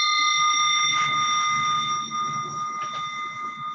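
A metal meditation bell struck once with a wooden striker, ringing on with several clear steady tones that fade slowly.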